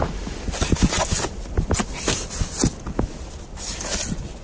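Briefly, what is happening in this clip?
Cardboard record sleeves being flipped through by hand.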